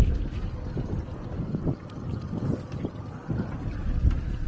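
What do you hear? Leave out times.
Wind noise on the microphone over water slapping against a small boat's hull, with brief faint voices now and then.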